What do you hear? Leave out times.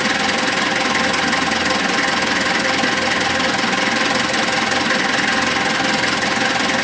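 Wheel loader's diesel engine running steadily.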